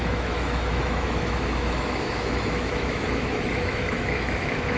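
Steady city street traffic noise, with vehicle engines running close by and a low steady hum.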